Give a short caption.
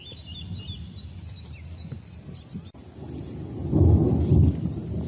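Thunder rumbling.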